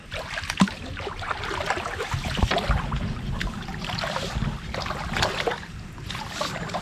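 Water sloshing and swishing around a small round tub boat as it is pushed along with a bamboo pole, in irregular washes over a low rumble. A single sharp knock comes about half a second in.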